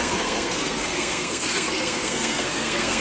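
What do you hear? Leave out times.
Eels deep-frying in a wok of hot oil: a steady sizzle.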